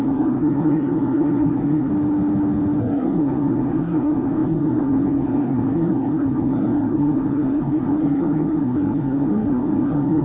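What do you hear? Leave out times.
Small flying wing's electric motor and propeller humming steadily at cruise throttle, its pitch wavering slightly, over a constant rush of wind.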